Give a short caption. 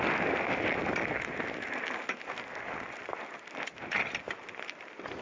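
Mountain bike riding down a dry, rocky dirt trail: wind rushing over the helmet camera's microphone with the tyres crunching on dirt and the bike rattling in sharp clicks.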